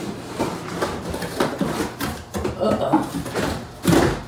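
Cardboard and packing material crackling and scraping in short, irregular bursts, with scattered light knocks, as a dog tears at a cardboard box flap.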